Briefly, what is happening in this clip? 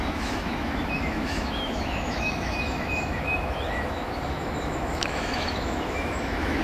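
Birds chirping and singing over steady outdoor background noise. Late on, a low engine hum creeps in and grows: a Voith Gravita diesel-hydraulic locomotive approaching in the distance.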